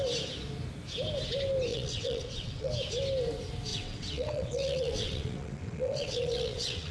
Places where students live are called "kots" in belgian patois. These are small apartment, on wide areas. Very quiet on the morning, very active on the evening, this is here an early morning, so quite, with birds everywhere.
Ottignies-Louvain-la-Neuve, Belgium, 18 March 2016, 07:20